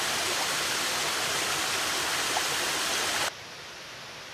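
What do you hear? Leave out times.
Water from a small cascade splashing steadily into a rock pool, a full, even rushing sound.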